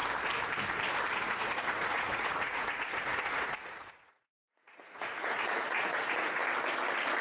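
Audience applauding, a dense patter of many hands clapping. The sound fades out to silence for about a second near the middle, then comes back with sharper, more distinct claps.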